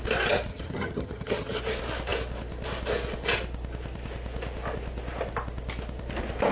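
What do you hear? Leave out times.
Cardboard box being cut and pulled open by hand: a few sharp rips, scrapes and rustles of tape and cardboard flaps.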